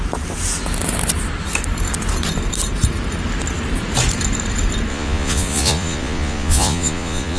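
Air-conditioning compressor pulley on an Audi A6 C5 2.8 V6, spun by hand with the belt slack, giving a steady rough grinding with scattered light metallic clicks. The mechanic suspects a failing pulley bearing.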